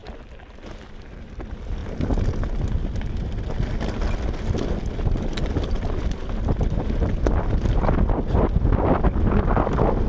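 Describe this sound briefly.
Wind buffeting the action camera's microphone as a mountain bike rides down a loose gravel and rock track, with the rattle and knocks of tyres and bike over the stones.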